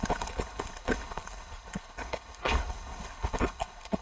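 Computer keyboard being typed on fast, faint irregular key clicks with one louder keystroke about two and a half seconds in.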